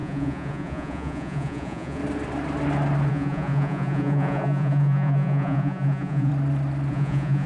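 Sikorsky UH-60M Black Hawk helicopter running on the ground during start-up, before its rotors turn: a steady, loud turbine hum that steps up in loudness about two and a half seconds in.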